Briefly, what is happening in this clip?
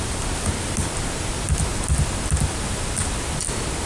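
Computer keyboard typing: single keystrokes in a slow, irregular run, with gaps between clicks.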